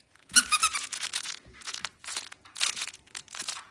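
A puppy's plush dragon squeaky toy squeaks in a quick run of high-pitched squeaks about half a second in as he bites it. Scattered crinkling and rustling follow.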